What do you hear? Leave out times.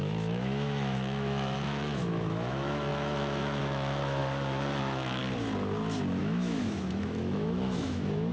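Side-by-side UTV engines revving hard under load while climbing a steep dirt hill.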